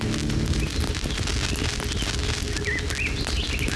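A few short bird chirps, about three quarters of the way through, over a faint scattering of crackles and clicks, with one sharper click about three and a half seconds in.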